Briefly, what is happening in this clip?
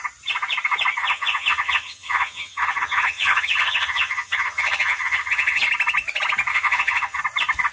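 Cucak ijo (greater green leafbird) calls in a bird-trapping lure track: a dense, unbroken chatter of rapid high notes.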